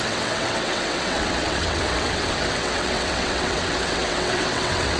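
Montmorency Falls rushing: a steady, even noise of falling water.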